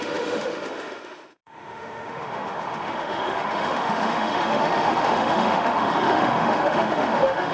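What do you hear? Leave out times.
Steam road roller travelling along the road, its iron rolls and wheels running on the tarmac in a steady noise.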